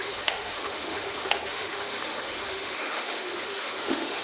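Pot of vegetable soup simmering on the stove: a steady bubbling hiss with a few small pops.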